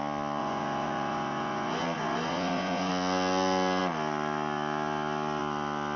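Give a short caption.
PAW 29 model aircraft diesel engine, freshly rebuilt, flicked over by hand on its propeller with a few short pops.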